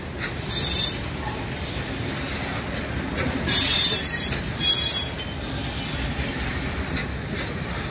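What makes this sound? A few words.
freight train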